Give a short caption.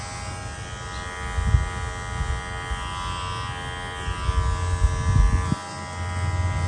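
Nova electric hair clipper running steadily with a buzzing hum as it trims short hairs at the nape of the neck.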